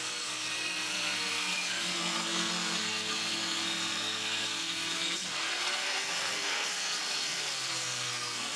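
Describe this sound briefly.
Angle grinder grinding steel, a steady loud hiss of abrasive on metal over the motor's note.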